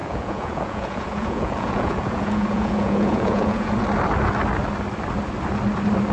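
Wind buffeting the microphone outdoors, a rough, steady rumble, with a low hum underneath that swells through the middle.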